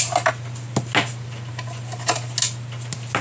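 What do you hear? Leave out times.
Small tabletop fountain pump running dry with a faint steady low hum, under scattered light plastic clicks and taps as the fountain is turned over in the hand.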